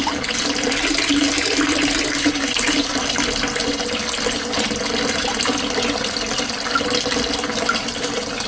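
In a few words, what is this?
water pouring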